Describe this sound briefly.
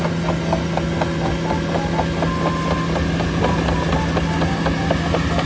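Caterpillar AP655F tracked asphalt paver driving slowly.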